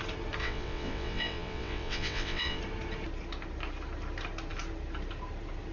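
Scattered light clicks and taps of kitchen handling: an oil bottle poured over a pan, then metal tongs picking marinated chicken pieces out of a plastic zip bag. The two sharpest clicks come about one and two seconds in, over a faint steady hum.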